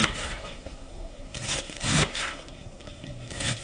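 Kitchen knife chopping a bunch of fresh dill on a wooden cutting board: a few irregularly spaced crisp cuts, each stroke knocking on the board.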